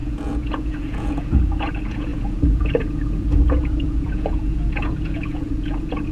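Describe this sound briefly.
A boat motor running steadily.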